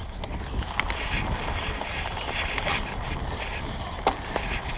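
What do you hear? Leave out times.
Mountain bike ridden fast over rough dirt and grass, heard from a handlebar-mounted camera: a steady low wind rumble on the microphone with frequent rattles and knocks from the bike over bumps.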